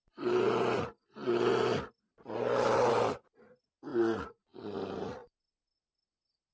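A bear growling: five gruff calls in about five seconds, the third the longest and the last two shorter.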